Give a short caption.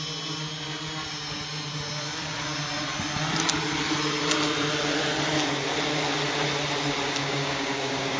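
Quadcopter's electric motors and propellers whirring steadily as it comes in to land under autopilot.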